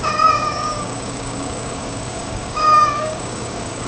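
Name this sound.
cat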